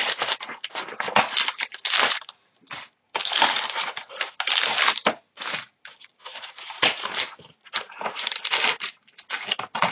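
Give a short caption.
Cardboard and packaging of a football card hobby box rustling and crinkling in irregular bursts as hands open it and lift the card packs out of their trays.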